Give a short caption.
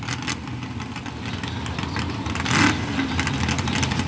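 Super Stock Chevy II Nova drag car's V8 engine.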